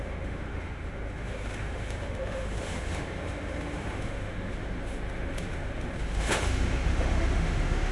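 Steady rumbling background noise of a large warehouse, with one sharp knock about two-thirds of the way through.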